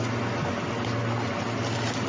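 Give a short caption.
A keyboard box being handled on a desk.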